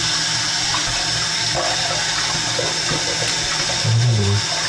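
Kitchen faucet running steadily into a stainless steel sink as hands rinse under the stream. A brief low hum comes near the end.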